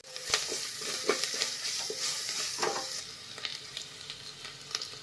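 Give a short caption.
Hot oil sizzling in a clay cooking pot as ingredients fry, with a spoon clacking and scraping against the pot while stirring.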